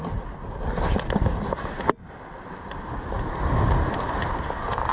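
Wind buffeting a body-worn camera's microphone, with the rush of wind and sea. There is one sharp click about two seconds in, after which the sound is briefly quieter before the gusts build again.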